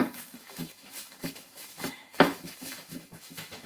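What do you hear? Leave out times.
Nitrile-gloved hands rolling and pressing a filled tortilla wrap on a ceramic plate: an irregular run of short rustles, squeaks and knocks.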